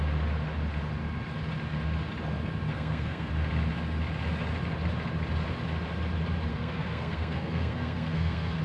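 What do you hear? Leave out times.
BNSF coal train's cars rolling steadily through a grade crossing: a continuous low rumble of steel wheels on rail. A steady ringing tone from the crossing signal's warning bell sits over it.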